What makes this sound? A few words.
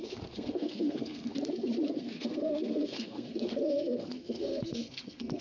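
pigeon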